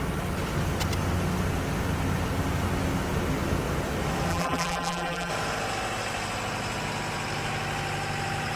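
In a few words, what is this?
aircraft engine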